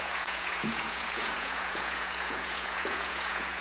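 Audience applauding steadily, with two sharp knocks in the first half second, loudest of all, such as a microphone or lectern being bumped.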